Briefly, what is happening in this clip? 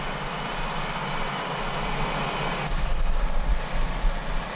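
John Deere 8370R tractor's engine running steadily under load while pulling a Claydon Hybrid 6 m seed drill through the soil. The sound shifts abruptly a few times.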